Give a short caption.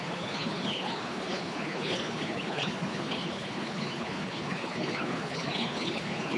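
Birds chirping repeatedly over a steady rushing noise.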